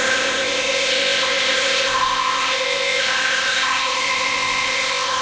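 CNC router spindle running with a steady high whine over a constant hiss.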